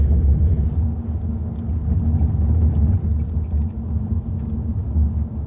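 Steady low rumble of road and engine noise inside a moving car's cabin, with a few faint clicks.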